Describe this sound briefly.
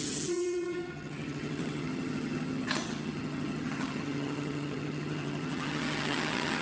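NSW Xplorer diesel multiple unit's engines running with a steady hum at the platform.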